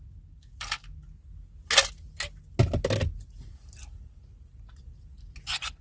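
Close-up mouth sounds of eating and drinking: a sip from a can, then chewing, with a handful of short wet smacks and crunches spread through. The loudest comes about two seconds in, followed by a brief low gulping sound.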